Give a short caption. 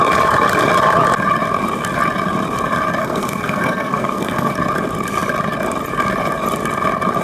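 Hand-turned stone quern grinding dried maize kernels into meal: a steady rumbling grind of stone on stone.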